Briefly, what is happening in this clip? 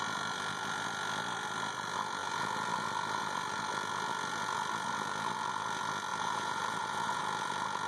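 Air compressor running steadily while it supplies air to a homemade waste-oil burner that is firing.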